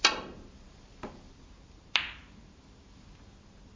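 A snooker shot: the cue tip strikes the cue ball with a sharp click, then about one and two seconds later come two more clicks as the balls travel and meet. The middle click is soft and the last is a loud, crisp ball-on-ball clack.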